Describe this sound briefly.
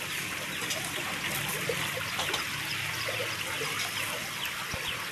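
Oil sizzling under a gobhi paratha on a hot iron tawa: a steady crackling hiss full of small pops.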